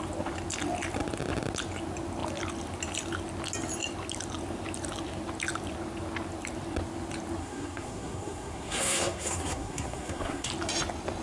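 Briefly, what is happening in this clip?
Eating Maggi instant noodles with a fork from a ceramic plate: close-up chewing and slurping of noodles, with three louder slurps spread through and many small clicks of the fork against the plate. A steady low hum runs underneath.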